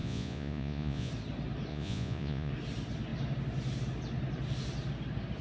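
A steady low engine hum, like a vehicle idling close by, with faint high pulses repeating about every half second.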